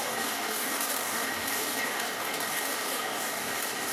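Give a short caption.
Cable car running during a ride: a steady mechanical running noise with a constant high whine over it, unchanging throughout.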